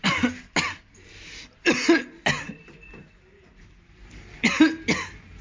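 A person coughing: three double coughs, roughly two seconds apart.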